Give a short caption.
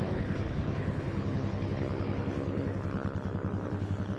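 Motorcycle engine running hard under a bike-mounted camera, with wind rush. The revs climb, hold fairly steady for a long stretch.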